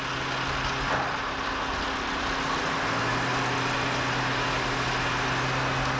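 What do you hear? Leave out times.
Heavy construction machinery running steadily: cable excavators' engines giving a continuous loud noise, with a low hum that cuts out and comes back a few times.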